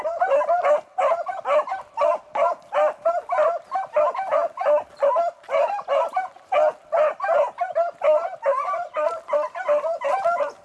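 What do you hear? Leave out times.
A pack of beagles baying in rapid, overlapping yelps as they run a rabbit's track.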